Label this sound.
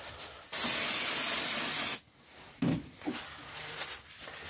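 aerosol spray can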